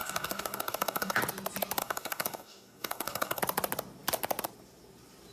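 Daiso plastic rice ball shaker being shaken hard, the rice knocking against its plastic domes in a fast clatter. It comes in three bursts: a long one of about three seconds, then two shorter ones, before stopping about four and a half seconds in.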